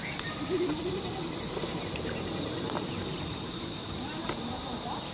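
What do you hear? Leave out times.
A steady chorus of insects, likely crickets, trilling in a continuous high buzz. A few sharp clicks stand out over it.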